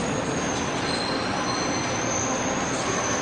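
Steady outdoor background noise with a thin, high steady whistle that comes in and out.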